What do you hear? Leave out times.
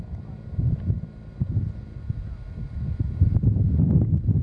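Wind buffeting the camcorder microphone.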